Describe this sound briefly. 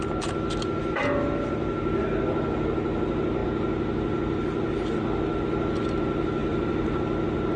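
Steady hum of shop machinery with a held tone. Sharp metallic clicks and clanks come from a trigger-style caliper piston compressor tool being handled and fitted over the brake caliper.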